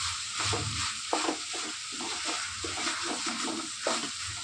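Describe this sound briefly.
Wooden spoon stirring pasta and vegetables in a metal pan, scraping and knocking the metal in quick repeated strokes over a steady sizzle of frying.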